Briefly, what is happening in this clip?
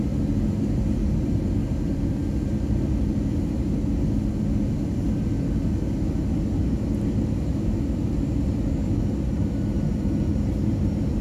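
Airbus A320 cabin noise heard by the wing: the jet engines' steady rumble and rushing airflow, with a low steady hum running under it.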